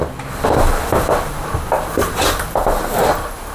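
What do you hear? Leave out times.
Scattered small knocks, clicks and rustles of a hard case and clothing being handled on a table.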